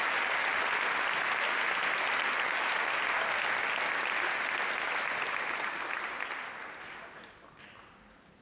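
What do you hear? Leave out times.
Audience applause: many people clapping steadily.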